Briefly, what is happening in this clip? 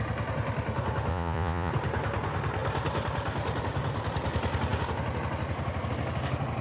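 Single-cylinder diesel engine of a two-wheel power tiller running steadily under load, with a fast, even pulse, while the tiller's cage wheels work through a flooded paddy field.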